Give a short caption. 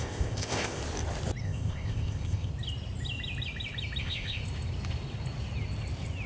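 A bird calling.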